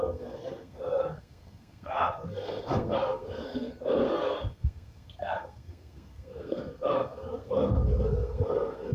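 A man breathing hard through the burn of a Carolina-reaper Jolo chip, in short wheezy gasps about once a second. There is a low rumble near the end.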